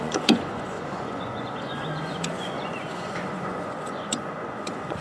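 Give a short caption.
A few light clicks and taps from a rear wiper arm being handled and fitted onto its pivot shaft, over a steady outdoor background hiss.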